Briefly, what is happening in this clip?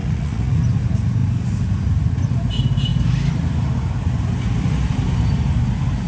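Steady low rumble of background noise, like nearby road traffic.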